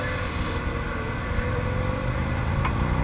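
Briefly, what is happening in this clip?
A racing vehicle's engine accelerating on the track.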